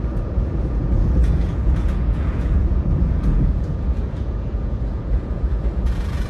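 Metra commuter train running on the rails: a steady low rumble with scattered sharp clicks, and a brief hiss about six seconds in.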